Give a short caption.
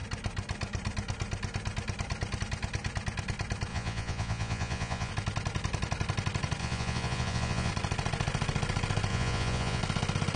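Single-cylinder test engine running during the changeover from methanol to propane fuel.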